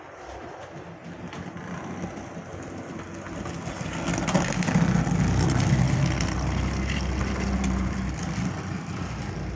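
Model train running along its track past the microphone, a rumbling clatter that swells about three and a half seconds in, is loudest for a few seconds, then fades as it moves away.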